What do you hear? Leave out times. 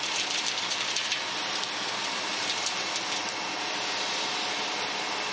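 An engine idling steadily: a constant hum with a hiss above it.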